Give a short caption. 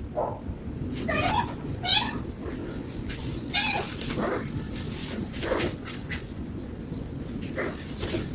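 Steady high-pitched drone of crickets throughout.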